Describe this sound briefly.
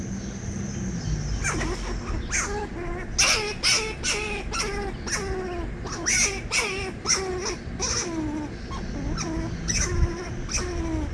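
A squirrel caught in a live cage trap gives repeated alarm calls.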